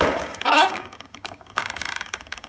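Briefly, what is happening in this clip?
Cardboard advent calendar door and a foil wrapper crackling and rustling as fingers work a small gift out through the opening, with irregular sharp clicks and snaps.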